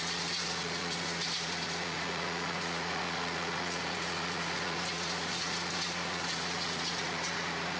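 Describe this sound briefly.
A TYM tractor's diesel engine running steadily under load, driving a Hardee Brush Tiger hydraulic rotary cutter that is chewing through brush and small limbs with a constant splintering of wood.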